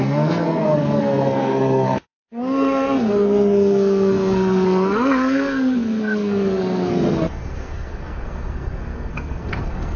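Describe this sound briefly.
Sport bike engine revving, its pitch rising and falling and wavering.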